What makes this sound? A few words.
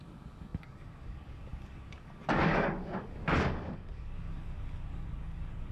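scrap metal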